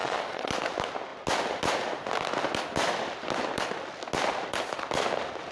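Fireworks going off: a fast, uneven series of sharp bangs, about two or three a second, with crackling between them.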